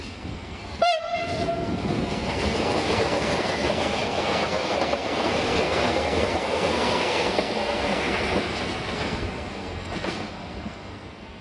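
A short passenger train sounds one brief horn blast about a second in. It then passes close by at speed with loud wheel-on-rail rumble and clatter, which fades as it draws away near the end.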